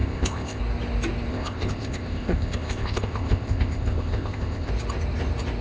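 Scattered light clicks and taps, irregular and a few each second, over a steady low rumble and hum.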